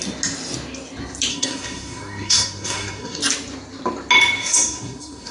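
Eating fufu and light soup by hand: irregular wet smacks and clicks of chewing and of fingers working in the soup, over a low steady hum.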